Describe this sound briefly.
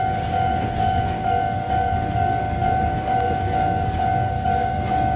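A level crossing warning bell rings steadily, a repeating ringing chime, as a Kobe Electric Railway 3000 series electric train approaches.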